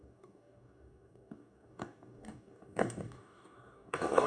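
Latches of a hard plastic pistol case clicking several times, about one every half second, then a louder clatter of the case being handled just before the end.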